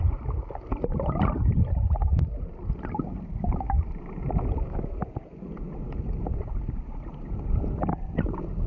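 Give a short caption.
Water rushing and sloshing around an underwater camera held on a pole: a muffled, uneven rumble full of small crackles and clicks.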